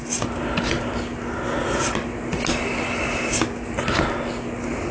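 Trading cards handled in gloved hands, slid and flicked against one another: about six sharp clicks and snaps, the loudest about halfway through, over a faint steady hum.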